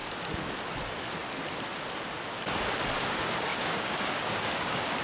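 Hail and rain coming down like crazy: a steady dense hiss that gets louder about two and a half seconds in.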